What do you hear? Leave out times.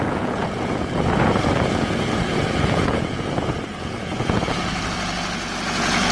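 OS Sirius 7 seven-cylinder radial model engine, run on glow fuel with CDI ignition and turning a 24x10 propeller, running on a test stand.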